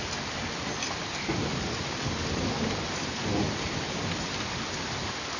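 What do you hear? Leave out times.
Chef's knife slicing through cooked pork belly onto a plastic cutting board: muffled, low cutting and pressing sounds that build up.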